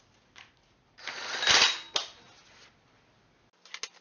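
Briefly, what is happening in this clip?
Hand ratchet and socket tightening idler pulley bolts: several short bursts of rapid ratchet clicking.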